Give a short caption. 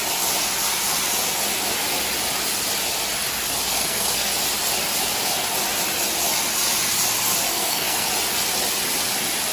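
Water jet from a hose nozzle spraying onto a soapy, foam-covered rug.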